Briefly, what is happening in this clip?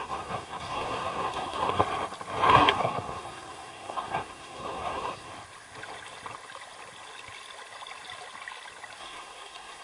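River current running steadily.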